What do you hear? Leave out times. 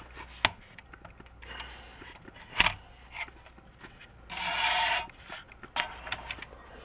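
Plastic scale model car body handled and turned over on a wooden tabletop.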